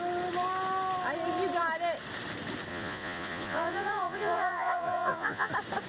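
Waterfall water pouring and splattering steadily onto hand-held plastic water bottles being filled under the falls. A person's voice makes two long drawn-out calls over it, one at the start and one past the middle.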